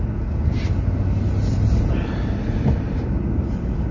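Car cabin noise while driving slowly: a steady low engine and road rumble heard from inside the car, with one faint click about three seconds in.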